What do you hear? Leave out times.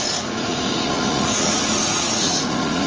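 Wood lathe running with a steady hum while sandpaper is held against the spinning wooden blank.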